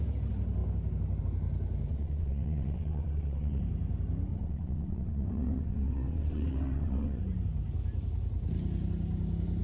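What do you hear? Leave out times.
Side-by-side UTV engine running steadily while driving a dirt trail, heard from on board.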